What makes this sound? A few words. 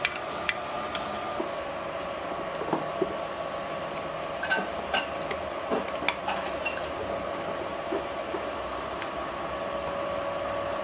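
cookware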